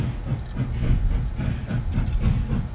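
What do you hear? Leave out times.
Nevada Northern Railway No. 81, a Baldwin 4-6-0 steam locomotive, working toward the listener from a distance, its exhaust chuffing over a heavy, deep rumble.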